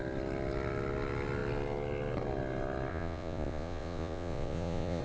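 Kawasaki Z900's inline-four engine running at a steady cruise, its pitch rising briefly about two and a half seconds in, with wind noise underneath.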